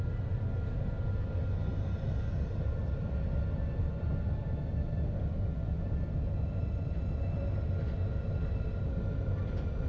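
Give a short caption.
Alstom Citadis low-floor tram running between stops: a steady low rumble of wheels and running gear, with faint steady tones above it.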